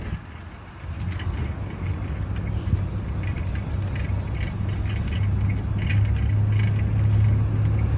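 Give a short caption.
Low rumble of wind on the microphone and street traffic while cycling along a city street.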